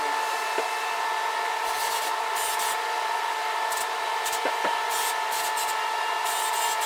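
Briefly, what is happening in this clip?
Paint sprayer spraying: a steady hiss over a fixed-pitch whine, with the high hiss breaking off and resuming many times as the gun is triggered on and off.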